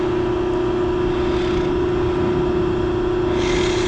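Steady machine hum holding one even tone, with a short hiss about three and a half seconds in.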